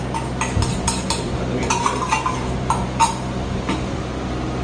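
Stainless-steel dishes: a small steel bowl scraped and knocked against a steel plate as curry is served, giving a series of sharp metallic clinks, each with a short ring, over a steady low hum.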